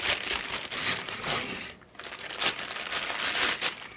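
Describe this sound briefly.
A clear plastic bag crinkling and rustling as a fishing reel is worked out of it by hand.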